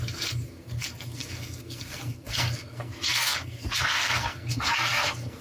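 A spoon stirring and tossing sauced shredded pork in a bowl: soft scraping, squishing strokes, faint at first, then four louder strokes in a steady rhythm from about halfway through.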